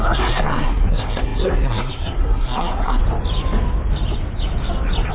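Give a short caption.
Chickens clucking quietly.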